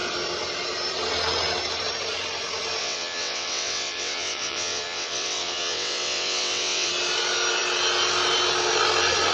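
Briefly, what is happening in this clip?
Bosch GCO 220 abrasive cut-off saw cutting through steel: a loud, steady grinding from the disc, with a high whine that wavers as the blade bites.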